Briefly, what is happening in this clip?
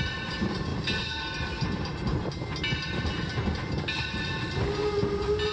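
Steam train running, heard from an open passenger coach: a steady rumble of wheels on rail.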